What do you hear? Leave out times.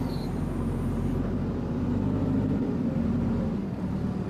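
JCB 3DX Super backhoe loader's diesel engine running under working load.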